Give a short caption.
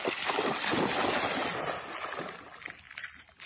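A bull terrier running through shallow water, its legs splashing loudly and unevenly with each stride.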